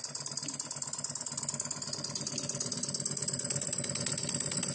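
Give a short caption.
A live-steam model engine running and driving a small cast-iron model bandsaw through a thin belt: a fast, even mechanical clatter over a steady high hiss.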